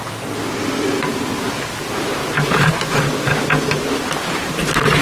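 Scattered light clicks and soft footsteps of someone moving slowly through a small room, with a louder clatter of clicks about four and a half seconds in.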